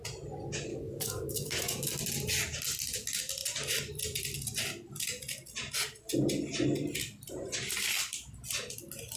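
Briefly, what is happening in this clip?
Large steel scissors snipping through folded paper: a run of irregular, crisp snips and blade clicks as a fringed edge is cut.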